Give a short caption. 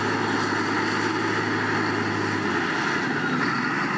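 Heavy diesel engine of earthmoving machinery running steadily.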